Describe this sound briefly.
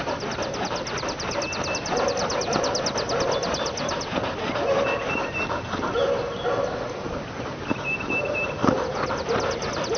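A dog panting, with two stretches of fast, fine, even ticking.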